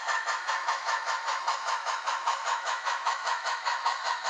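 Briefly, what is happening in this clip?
Sound-equipped Blackstone HOn3 C-19 model steam locomotive running, its onboard speaker playing steady, rhythmic exhaust chuffing with no deep bass.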